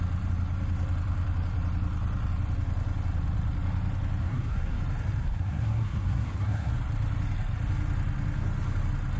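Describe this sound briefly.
BMW GS Adventure motorcycle engine running steadily, a deep even drone with no revving.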